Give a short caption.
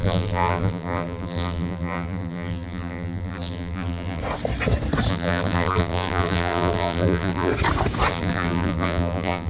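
Two large mastiff-type dogs, a Boerboel and a Serbian Defense Dog, playing rough: heavy panting, with irregular scuffles and quick footfalls of paws on grass.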